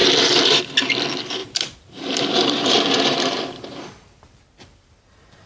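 Small toy train wagons rolled along a wooden desktop, their wheels whirring in two runs, one of about a second and one of about two seconds, stopping about three and a half seconds in.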